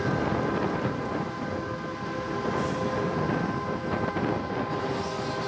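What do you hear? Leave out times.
Semi-truck air horns blowing long, overlapping chords, with the horns changing as each truck drives by. Diesel truck engines run underneath.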